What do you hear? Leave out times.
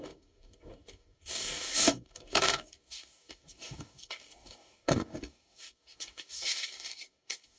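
Short bursts of a DeWalt 20V cordless driver running screws into a pressed-wood crossbar of a wooden workbench. Scattered knocks and clatter of wooden parts being handled fall between the bursts.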